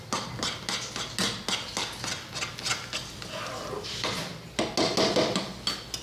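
Metal spoon stirring thick oatmeal porridge in a small metal pan, with repeated scrapes and clicks of the spoon against the pan. The knocks are louder about five seconds in.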